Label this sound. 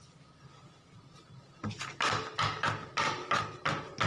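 dough scraper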